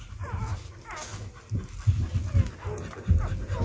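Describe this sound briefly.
Two-day-old puppies squeaking and whimpering while nursing: several short, wavering high squeals.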